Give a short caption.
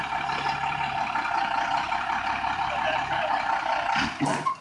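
Vehicle winch hauling in its line, with a truck engine running steadily.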